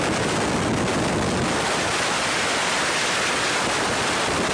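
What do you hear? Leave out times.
Freefall wind rushing over the camera microphone during a tandem skydive: a loud, steady roar of wind noise.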